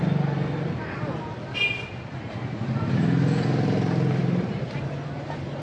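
A motor vehicle engine running close by, its low hum swelling twice, over market hubbub with voices. A short high-pitched tone sounds about one and a half seconds in.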